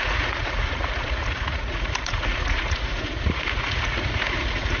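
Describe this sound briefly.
Wind buffeting the microphone while riding a bicycle along a dirt trail, with the tyres crunching over the ground and small rattles and clicks from the bike.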